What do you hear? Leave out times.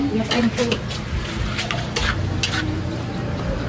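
Metal spatula scraping and knocking irregularly against a metal wok while chopped fish is stir-fried, over a steady sizzle of frying.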